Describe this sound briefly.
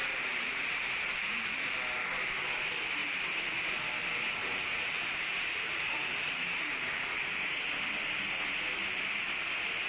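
Waterfall pouring down a rock face and splashing onto stone: a steady, unbroken rush of falling water.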